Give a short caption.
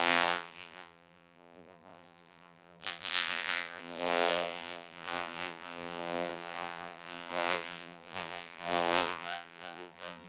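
Cardboard refrigerator carton being unpacked: scissors snipping and clicking on the plastic packing straps.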